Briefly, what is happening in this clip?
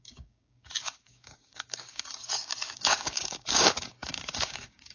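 Shiny foil wrapper of a Panini Prestige football card pack being torn open and crinkled.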